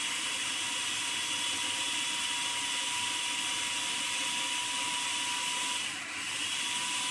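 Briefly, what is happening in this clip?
Electric food processor (chopper) motor running steadily at full speed, its blade chopping a thick mixture of boiled moong dal and potato with fresh herbs and green chillies.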